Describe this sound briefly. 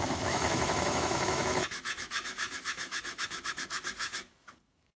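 Power drill spinning a brass washer on a bolt against sandpaper.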